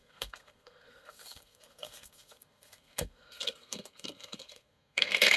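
Banknotes being handled and tucked into plastic binder pockets: faint paper rustling with a few light clicks. Near the end comes a sudden, louder clatter of dice being rolled.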